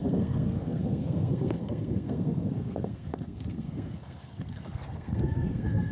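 An uneven low rush of wind and water noise on the microphone of a small boat on a lake, with a few sharp knocks.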